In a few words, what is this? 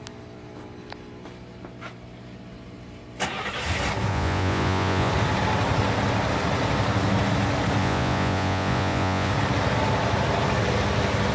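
car engine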